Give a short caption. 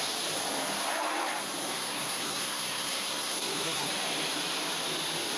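Pressure-wash wand spraying water onto a pickup truck's plastic bed liner and tailgate: a steady hiss and spatter that swells and dips as the spray moves, dropping off briefly a few times.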